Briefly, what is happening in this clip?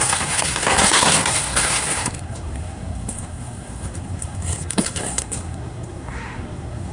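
Crinkling and rustling close to the microphone: foil candy wrappers, paper packaging and bedding being handled, in irregular crackly bursts.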